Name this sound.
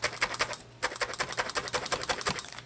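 felting needle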